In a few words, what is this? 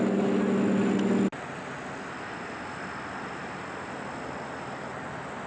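engine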